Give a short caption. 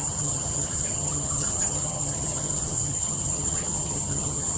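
Night insects giving a steady, high-pitched, unbroken trill.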